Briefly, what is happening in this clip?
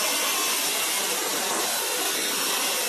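Abrasive belt grinder running with a steel knife blade pressed against the belt: a steady hiss of metal being ground.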